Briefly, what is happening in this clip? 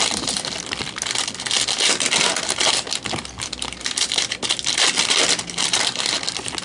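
Foil trading-card pack wrappers being torn open and crinkled, with cards being handled and flicked through. The result is an unbroken run of quiet crinkles and snaps.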